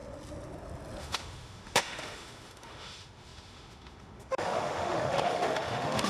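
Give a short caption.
Skateboard on concrete: wheels rolling, with sharp clacks of the board popping and landing.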